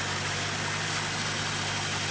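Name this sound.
car engine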